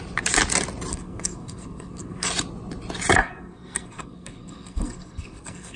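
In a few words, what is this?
foil wrapper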